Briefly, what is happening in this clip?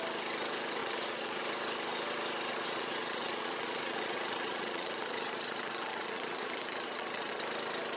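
Small boat's engine running steadily at an even speed while under way on a river, with a rushing hiss over the engine note.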